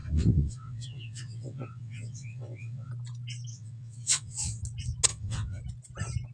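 Handling of speaker wires and a roll of masking tape: scattered small clicks and ticks, with a short rasp of tape pulled from the roll about halfway through, over a steady low hum.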